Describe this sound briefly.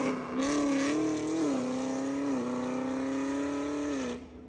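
Car engines passing on the road.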